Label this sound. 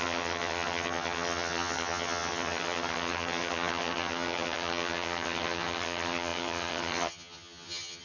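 rain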